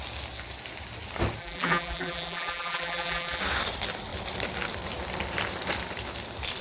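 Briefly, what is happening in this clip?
Pounded galangal, lemongrass, garlic and coriander-root paste sizzling in hot oil in a wok, being fried until fragrant.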